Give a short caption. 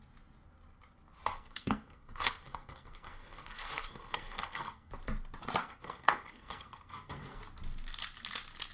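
Hands tearing open a 2021-22 Upper Deck Artifacts hockey card pack: the wrapper crinkles and rips in irregular bursts.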